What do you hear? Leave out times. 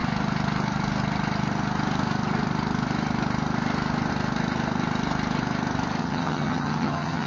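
Toyota forklift's engine running at a steady speed, heard close up from the machine itself, as the forklift reverses slowly out of a shipping container.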